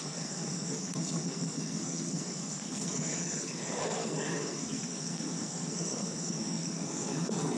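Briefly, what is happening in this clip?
A steady, high-pitched chorus of insects such as crickets.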